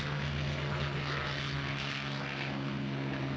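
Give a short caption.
North American P-51 Mustang's V-12 Merlin engine at full power on take-off: a steady, even-pitched propeller-plane drone.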